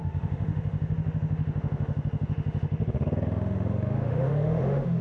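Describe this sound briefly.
Motorcycle engine and exhaust heard from the saddle while riding, running at a steady pitch that shifts with the throttle.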